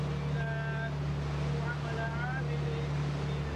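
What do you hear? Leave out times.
Boat engine running with a steady, unbroken low drone. People's voices come and go over it at times.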